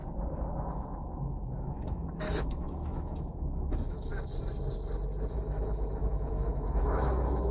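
Car driving in slow traffic, heard from inside the cabin: a steady low rumble of engine and road noise. A faint high steady tone joins about halfway through for some three seconds, and a brief louder noise comes near the end.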